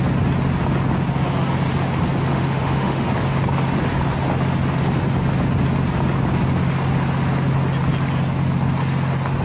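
A sport-fishing boat's engine running with a steady low hum, with wind noise rushing over the microphone.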